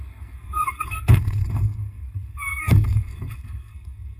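Steady low rumble of a car driving. Twice, about a second and a half apart, a short high-pitched tone sounds and ends in a sharp, loud knock.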